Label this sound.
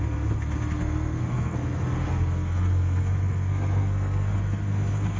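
vehicle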